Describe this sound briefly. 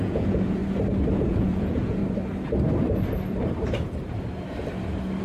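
Yui Rail rubber-tyred straddle-beam monorail car running along its guideway, heard from inside the car. A steady rumble carries a steady low hum.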